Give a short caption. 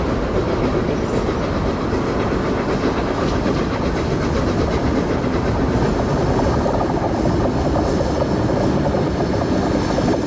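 LNER A3 Pacific steam locomotive 60103 Flying Scotsman and its train of coaches passing, a steady heavy rumble of wheels on the rails.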